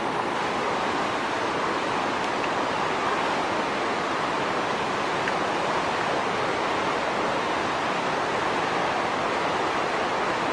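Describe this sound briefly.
Fast mountain river rushing over rocks.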